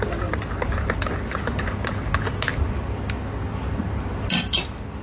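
A teaspoon stirring coffee in a glass, clinking again and again against the side, then a single louder clink about four seconds in.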